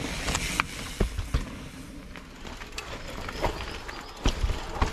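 Mountain bike rolling over a rough, stony dirt trail: tyres crunching on stones and roots, with irregular sharp knocks and rattles from the bike over bumps and a low rumble underneath, louder again from about four and a half seconds in.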